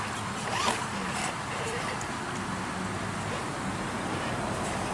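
Traxxas TRX-4 Sport RC rock crawler's electric motor and drivetrain running as it crawls over wet rocks, over a steady rush of creek water.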